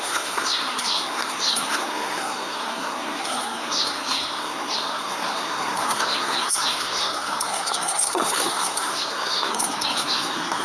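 Small birds chirping repeatedly over steady outdoor background noise, with quiet sounds of dogs playing and a brief sharper sound about eight seconds in.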